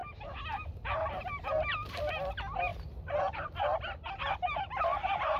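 A pack of beagles baying on a rabbit's trail, several hounds giving voice at once in overlapping calls that thicken after about a second.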